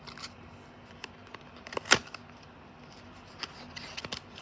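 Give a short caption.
Small cardboard Tomica toy car box being torn open and handled.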